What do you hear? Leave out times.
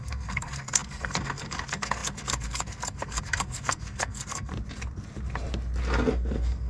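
Metal tools and parts clinking and scraping in irregular short clicks.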